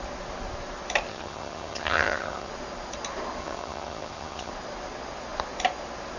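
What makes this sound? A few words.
computer mouse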